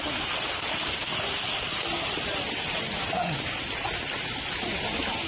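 Steady rain-like patter of splashing water from a net crammed with milkfish thrashing in the shallows.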